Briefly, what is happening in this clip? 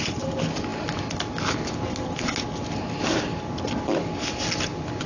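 Paper being folded and creased by hand into an origami bird: irregular small crinkles and crackles, with a few sharper ones scattered through.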